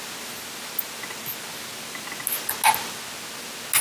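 A few faint, scattered clicks from computer keys or buttons against near silence: one about a second in, a quick pair near three seconds, and one near the end.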